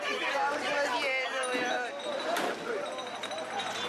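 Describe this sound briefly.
Several people's raised voices talking over one another.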